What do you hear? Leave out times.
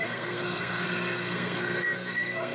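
Bandsaw running and ripping a strip off a sapele board: a steady high whine with the hiss of the blade cutting.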